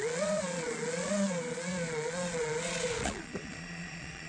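Five-inch FPV quadcopter's brushless motors whining, the pitch wavering up and down with the throttle, heard from the camera mounted on the drone. About three seconds in comes a thump as the drone hits the ground, and the motors drop to a lower, steady hum.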